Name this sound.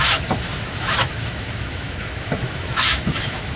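scraping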